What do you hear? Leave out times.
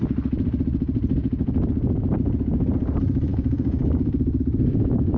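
Motorcycle engine running under way on a dirt and gravel track.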